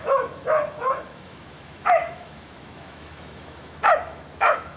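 Street dog barking up at a monkey in a tree: a quick run of four barks, a single bark about two seconds in, then two more barks near the end.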